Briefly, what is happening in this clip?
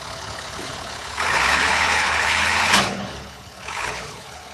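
Diesel engine of a Kalmar DC 7.5-600 forklift truck running, revving up briefly a few times.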